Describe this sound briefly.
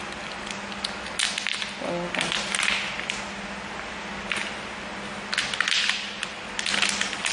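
Plastic snack sachet crinkling and crackling as it is squeezed open by hand, in two stretches of sharp rustles, over a steady low hum.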